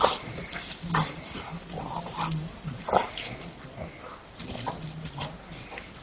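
Black Labrador retriever growling and grunting in rough play, in short low stretches, with three sharper, louder sounds mixed in.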